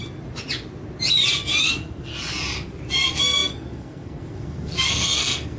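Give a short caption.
Alexandrine and rose-ringed parakeets giving short, harsh squawks again and again, some calls bending up or down in pitch, in quick runs with brief pauses between.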